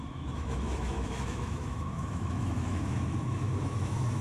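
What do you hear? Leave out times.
Two-car Muni Metro light rail train running past on street tracks, getting louder as it nears and passes close by, with a low rumble and a steady whine.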